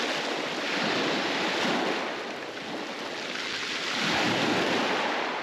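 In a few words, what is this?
waves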